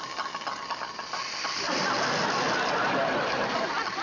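A dental instrument hissing in an open mouth, with light clicks at first, then louder and rougher about two seconds in.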